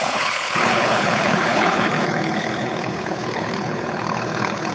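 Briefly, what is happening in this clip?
McDonnell Douglas MD 500E (369E) helicopter's turboshaft engine and rotor running loud and steady, the helicopter hovering low.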